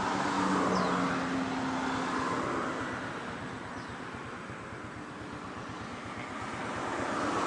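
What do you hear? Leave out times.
Road traffic: cars passing one after another on a roadside, the tyre and engine noise swelling and fading as each goes by. Recorded through a budget feature phone's built-in microphone.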